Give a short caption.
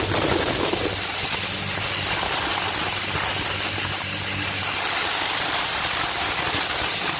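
Maize crushing machine running and grinding maize into meal: a loud, steady rushing noise.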